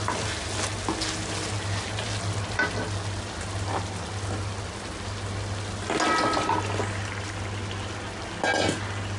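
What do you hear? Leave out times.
Spiced masala sizzling in oil in an aluminium wok, with a few light taps of the stirring spoon.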